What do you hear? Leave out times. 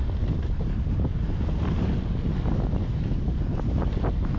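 Strong wind buffeting the microphone of a camera on a mountain bike, a loud steady low rumble.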